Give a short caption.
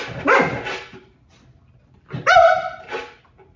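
Australian shepherd barking in three bursts: a run of about four barks, a single bark.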